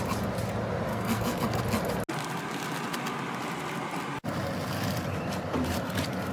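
Short spritzes from a hand-held trigger spray bottle misting plants, mixed with rustling of a plastic bag, over a steady background hiss. The sound cuts out abruptly twice, about two and four and a half seconds in.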